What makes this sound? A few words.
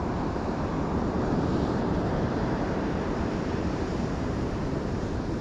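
ocean surf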